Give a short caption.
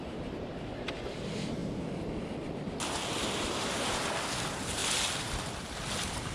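Breaking surf and whitewater rushing, with wind buffeting the action camera's microphone.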